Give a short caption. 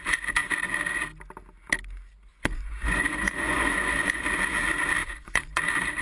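Metal snow shovel blade scraping and pushing snow along wooden deck boards, heard through a camera mounted on the shovel itself. The scraping is continuous, broken by several short pauses.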